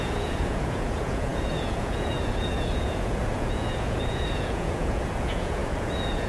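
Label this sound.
bird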